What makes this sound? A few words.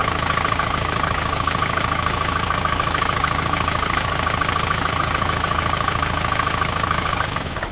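bus engine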